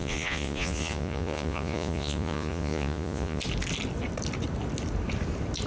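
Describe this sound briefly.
Biting and chewing crispy fried chicken: sharp crackly crunches of the breaded skin at irregular moments, over a steady low background noise.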